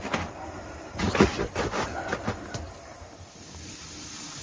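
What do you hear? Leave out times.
A few sharp knocks and clinks of cookware being handled on a stove top.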